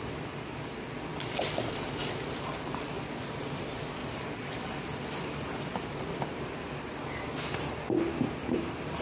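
A jar handled on a table: faint rustling and small clicks, then three quick knocks near the end, the last two ringing briefly.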